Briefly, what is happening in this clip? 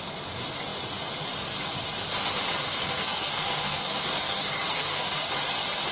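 Cabbage and shimeji mushrooms sizzling as they stir-fry in a frying pan, turned with chopsticks.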